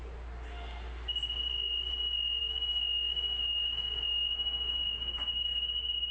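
Light rail train's door-closing warning tone: one steady high beep that starts about one and a half seconds in and holds, over the train's low steady hum while it stands at the platform.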